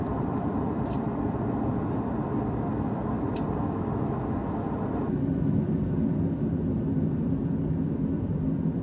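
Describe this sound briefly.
Steady cabin noise of a Boeing 737 MAX 8 airliner on approach, heard from a window seat: a dull, even rush of engines and airflow.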